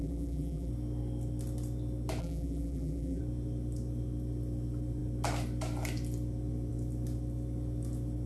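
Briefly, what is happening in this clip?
A steady low mechanical hum with several even tones, with a few short soft clicks and knocks from food and a knife being handled.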